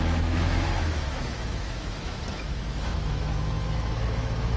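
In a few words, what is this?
telephone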